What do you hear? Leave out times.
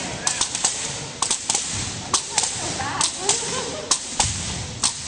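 Long jump rope smacking the wooden gym floor on each turn, a sharp slap repeated in a steady rhythm, with faint voices under it.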